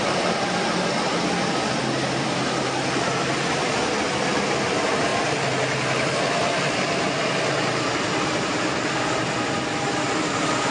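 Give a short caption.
Large modern farm tractors, a Case IH, a New Holland and a JCB Fastrac, driving past one after another with their diesel engines running steadily.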